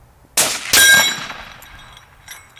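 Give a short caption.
A .308 rifle shot from a CZ 557 Eclipse.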